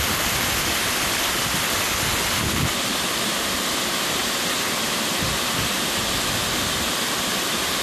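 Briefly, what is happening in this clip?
Mountain stream rushing steadily over sloping granite slabs and a small cascade.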